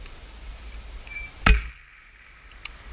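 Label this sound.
grenade launcher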